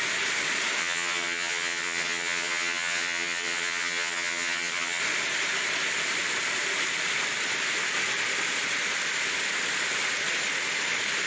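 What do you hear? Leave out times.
Waterfall cascading over a rock face onto boulders: a loud, steady rush of falling and splashing water.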